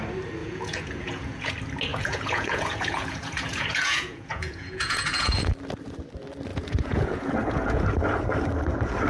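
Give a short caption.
Water in a stainless steel kitchen sink: splashing and knocking as a hand stirs it.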